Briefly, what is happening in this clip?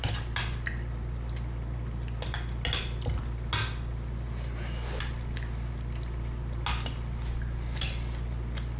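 A metal spoon scraping and clicking against a plate as the last of the macaroni is scooped up.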